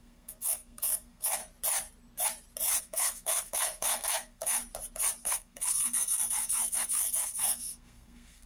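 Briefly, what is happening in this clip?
Pencil scratching on drawing paper.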